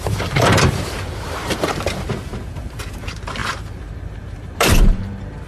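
Car door of an old station wagon being worked: a sharp clunk about a second in as the door is opened, a few soft shuffles and steps, then the door slammed shut with a heavy thud about five seconds in.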